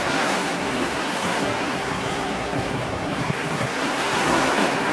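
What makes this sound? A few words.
ocean waves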